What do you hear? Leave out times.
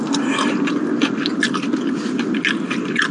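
Close-miked chewing and biting of breaded chicken tenders: wet mouth clicks and small crunches all through.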